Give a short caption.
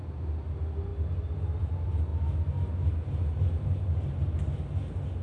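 Tram running along street track, heard from inside the car.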